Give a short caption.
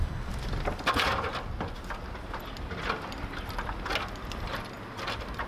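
A stepladder being handled and set up against wooden wall framing: irregular knocks and clatters of wood and ladder.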